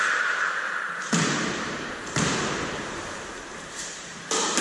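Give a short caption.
Squash ball smacking off racket and court walls.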